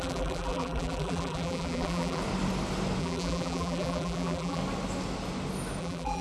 Main railway station Zagreb
kolodvor, main hall, part of the EBU sound workshop
City of Zagreb, Croatia, June 2010